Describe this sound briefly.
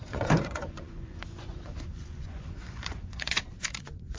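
Shotgun and paddle being handled in a fiberglass pirogue as the gun is raised to shoot.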